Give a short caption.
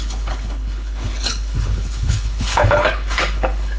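Clicks, knocks and rattles of a Bosch sliding miter saw being adjusted by hand, its metal and plastic angle mechanism shifted and locked while the saw is switched off.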